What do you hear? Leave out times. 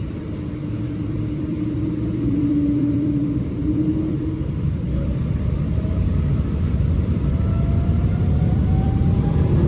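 Boeing 777-200ER's Pratt & Whitney turbofan engines heard from a cabin seat over the wing.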